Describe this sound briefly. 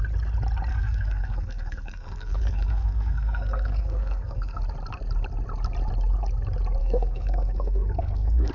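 Underwater sound picked up by a camera in its housing: a steady low rumble of water with faint scattered bubbling and clicks.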